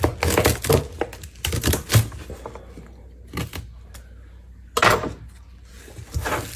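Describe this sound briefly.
Celery being trimmed with a kitchen knife on a plastic cutting board: crisp snapping and tearing of the stalks and knife strikes on the board, in irregular clusters.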